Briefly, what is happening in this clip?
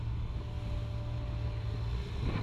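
A long-tail river boat's engine running at speed in a steady low drone.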